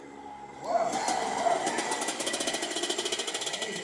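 Two-stroke kart engine firing up about a second in, then running with a fast, even crackle of firing pulses.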